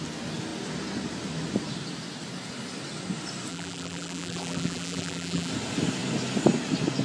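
A motor vehicle engine running steadily, a low even hum, with a quick run of light clicks and taps near the end.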